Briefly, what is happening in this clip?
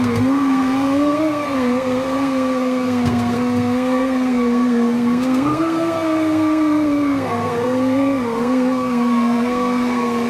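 A vehicle or farm machine engine running under changing load.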